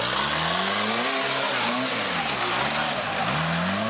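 Off-road vehicle engine revved hard and let fall about three times in a row, its pitch rising and dropping with each burst of throttle.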